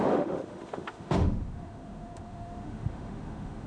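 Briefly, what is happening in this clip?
Vehicles passing on the road.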